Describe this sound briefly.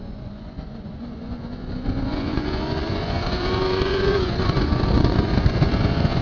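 2018 Yamaha YZF-R3's 321 cc parallel-twin engine accelerating.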